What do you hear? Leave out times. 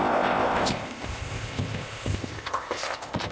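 A Toyota taxi pulling up.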